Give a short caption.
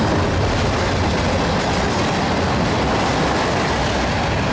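Freight train cars rolling past close by, a steady loud noise of steel wheels on rail that does not let up.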